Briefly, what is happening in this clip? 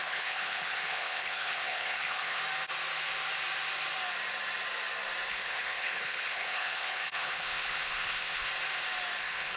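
DeWalt DWE7492 jobsite table saw running steadily at full speed, a loud even motor-and-blade noise with a faint wavering whine.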